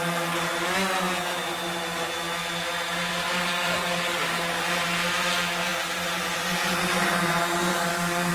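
Electric motors and propellers of a large MikroKopter multirotor drone running with a steady, many-toned drone. The pitch briefly wobbles about half a second in.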